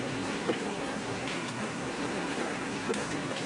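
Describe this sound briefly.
Rain falling steadily and faintly, with scattered drops ticking sharply among the even patter.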